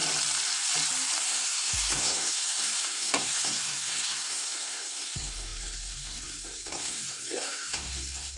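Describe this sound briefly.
Sliced onion sizzling in hot mustard oil in a kadai. A metal spatula stirring it clicks and scrapes against the pan a few times. The sizzle gradually dies down as the oil cools around the onion.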